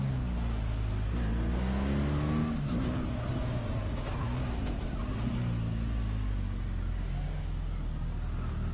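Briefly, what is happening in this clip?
BMW R 1300 GS 1300 cc boxer-twin engine under way, its pitch climbing as it revs and dropping back again and again, as it accelerates and shifts or eases off. A steady rush of noise runs beneath it.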